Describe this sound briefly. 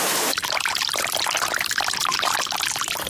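Steady hiss of water drops falling on leaves.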